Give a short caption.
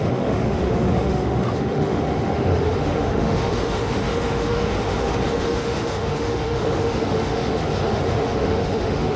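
Diesel locomotive engine running steadily, heard from the cab while the train moves along the track, with wheel noise on the rails.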